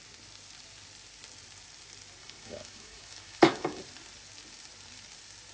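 Food sizzling in a hot frying pan: egg, onion and pickled beetroot slices frying with a steady hiss. A little past halfway, a short, sharp, much louder sound breaks in, followed by two smaller ones.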